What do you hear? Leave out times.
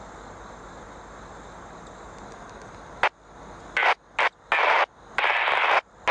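Radio static: a steady hiss.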